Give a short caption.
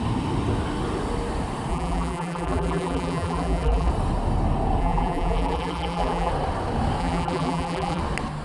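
Northern Rail Class 150 Sprinter diesel units passing. The first runs in toward the platform, its engine and wheels on the rails growing steadily louder.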